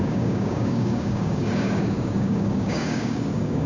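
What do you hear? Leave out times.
Keihan 6000-series electric train pulling into a station and slowing to a stop alongside the platform.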